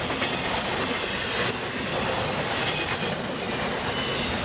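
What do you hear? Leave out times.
Intermodal freight cars, flatcars carrying highway trailers and double-stack well cars, rolling past at close range: a loud, steady rumble of steel wheels on rail with irregular clacks as the trucks cross rail joints. Faint high wheel squeal comes and goes.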